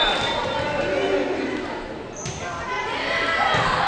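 Volleyball being bounced on the gym's hardwood floor, with one sharp knock about two and a half seconds in, over a low murmur of voices echoing in the gym hall.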